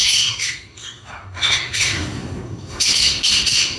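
Sun conures screeching: harsh, shrill squawks in three bursts, about a second or so apart.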